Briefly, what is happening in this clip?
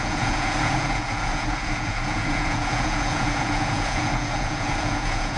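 Yamaha X-City scooter cruising at a steady highway speed: a constant engine drone mixed with wind rush and tyre hiss on wet asphalt.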